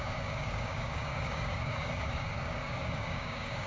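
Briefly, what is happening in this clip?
Steady, loud wind rushing and buffeting over a GoPro's microphone as a wingsuit flies at speed.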